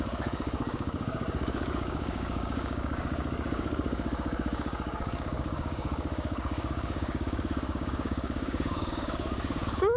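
Off-road dirt bike engine running steadily under the rider as it picks its way along rocky single track, close to the microphone, with even firing pulses and no big revs.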